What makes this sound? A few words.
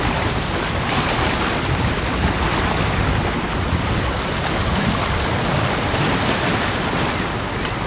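waves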